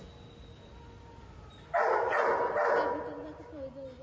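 A dog barking three quick times, about halfway through; the barks are loud.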